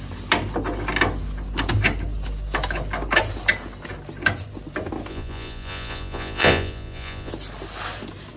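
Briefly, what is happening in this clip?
Gloved hands pushing a new boiler pressure relief valve into its brass housing: rubbing and scraping with scattered clicks and knocks of metal parts.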